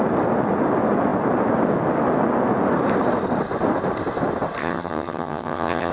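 Steady rush of wind over the camera microphone as a road bike descends at speed, with tyre noise on asphalt. A few short, faint clicks come through in the second half.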